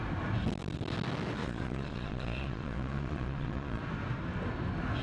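Kalibr cruise missile launch from a warship's vertical launcher: the solid-fuel booster's exhaust makes a loud, continuous roaring rush as smoke pours off the deck. A sharp bang cuts through just under a second in, and another near the end.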